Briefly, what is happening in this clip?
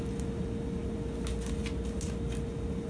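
A cat rummaging inside a cardboard box: scattered dry scratches and crackles on the cardboard.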